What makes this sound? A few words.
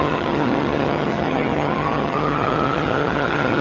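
siren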